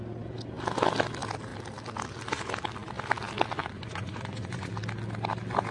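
A car tyre slowly rolling over and crushing fruit and vegetables. A dense run of crunching, crackling snaps starts about a second in, over a low steady hum.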